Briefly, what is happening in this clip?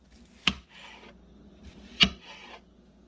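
Chef's knife slicing through a fresh king bolete (porcini) on a bamboo cutting board. The blade makes a soft rasp as it passes through the firm flesh.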